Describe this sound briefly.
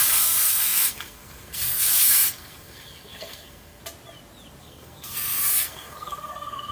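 Garden hose running water in spurts.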